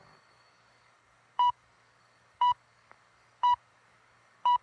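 The BBC's Greenwich Time Signal, "the pips", received over shortwave radio: four short, identical high beeps exactly one second apart, over a faint background of hiss.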